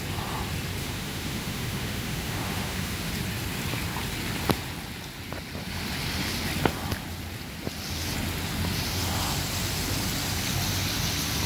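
Steady splashing of small water spouts pouring from a wall into a swimming pool, with a low hum underneath. There are two short sharp clicks, about four and a half and six and a half seconds in.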